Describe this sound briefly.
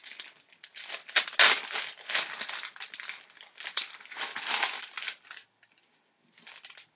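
Plastic cheese-slice package crinkling and rustling as it is handled and pulled open.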